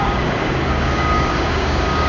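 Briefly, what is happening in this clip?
ÖBB Cityjet class 4746 (Siemens Desiro ML) electric multiple unit pulling slowly into a platform. Its wheels make a steady rumble on the rails, with faint, thin electric whine tones that come and go.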